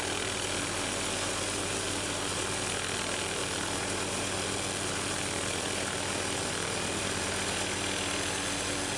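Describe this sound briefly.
MD 500-series light helicopter hovering: a steady turbine and rotor noise with a strong low hum.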